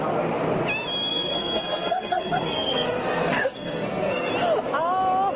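A dog whining: one long, steady, high-pitched whine lasting about two seconds, starting about half a second in, with a shorter, lower call near the end. Crowd chatter runs underneath.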